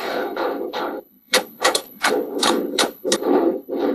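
Small magnetic balls rattling and clicking against one another as a ring of them is squeezed and rolled flat into a slab. Stretches of dense rattling alternate with several sharp snaps as balls jump into place.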